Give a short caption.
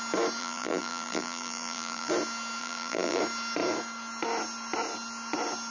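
Tiny handheld vacuum cleaner running with a steady motor hum while pencil shavings click and rattle as they are sucked into its clear plastic nozzle.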